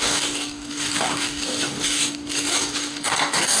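Plastic wrapping and bubble wrap crinkling as a stainless steel cutlery set is unwrapped by hand, with a few light clinks of the metal forks and spoons. The crinkling is loudest near the end.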